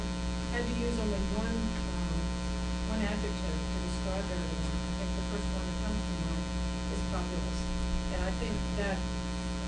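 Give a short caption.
Steady electrical mains hum with many evenly spaced overtones, with a faint, indistinct voice coming and going beneath it.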